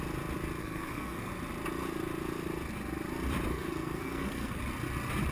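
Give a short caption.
Suzuki DR200's single-cylinder four-stroke engine running at low speed over a rough dirt track, its note rising and falling with the throttle over a constant low rumble from the bumpy ride.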